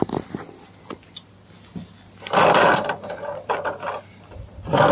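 Plastic dehumidifier water tank being handled, rattling and knocking in two bursts: a short one about halfway through and a longer one near the end.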